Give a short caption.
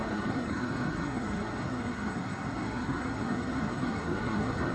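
Bixler RC model plane's electric pusher motor and propeller, heard from the onboard camera: a steady whine that wavers slightly in pitch over a loud rush of airflow.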